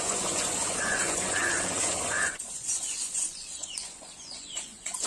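A steady hiss with a few short bird-like calls over it cuts off abruptly about halfway. After that come quieter scattered clicks and scrapes as hot charcoal is raked, with short chirps.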